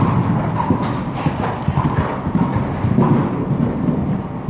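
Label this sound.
horse hooves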